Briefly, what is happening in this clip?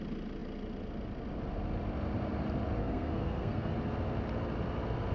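Car engine and road noise heard from inside the moving car: a steady low rumble.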